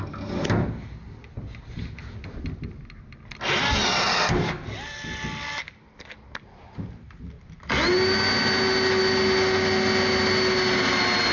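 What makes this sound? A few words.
drill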